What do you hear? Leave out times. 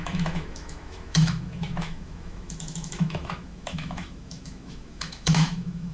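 Typing on a computer keyboard: irregular key clicks.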